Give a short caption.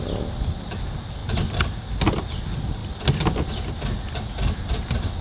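Bicycle rolling along a concrete sidewalk, heard from a bike-mounted camera: a steady low rumble of wind and tyres, scattered light clicks and rattles from the bike and trailer over the pavement, and a steady high hiss.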